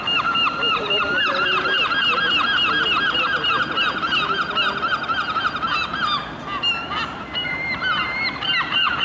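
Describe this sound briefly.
Wheel squeal from a Class 802 train rounding a tight curve at low speed.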